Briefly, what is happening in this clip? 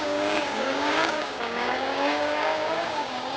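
2JZ straight-six engine of a single-turbo Toyota GT86 drift car revving up and down repeatedly while the car drifts, its pitch rising and falling several times.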